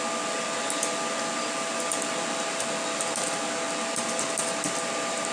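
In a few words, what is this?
computer mouse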